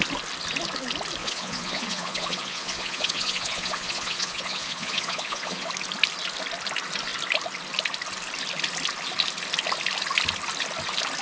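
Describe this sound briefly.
Water from a garden hose running onto ground acorn meal in a woven basket and trickling through it: a steady pouring and dripping, the meal being leached of its bitterness.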